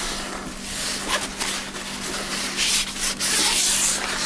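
A rag rubbing along a bicycle wheel's aluminium rim, wiping grease and oil off the braking surface with white spirit. The scratchy hiss swells and fades with each wipe.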